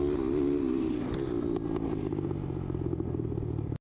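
Honda Monkey mini bike with a 140 cc YX single-cylinder engine running, its pitch wavering slightly up and down, with a couple of faint clicks. The sound cuts off abruptly at the end.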